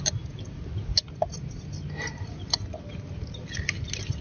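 Scattered small clicks and scrapes of pliers working at an airgun dart stuck in a tilapia's head, over a low rumble. The dart will not come out.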